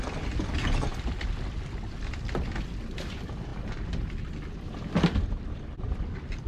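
Wind buffeting the microphone on an open boat, with scattered knocks and clatter of lobster pots being handled at the boat's side and one heavier thud about four and a half seconds in.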